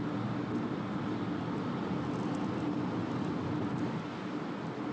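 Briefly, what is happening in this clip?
Steady road noise heard from inside a car's cabin at freeway speed: tyres on wet pavement and the engine running.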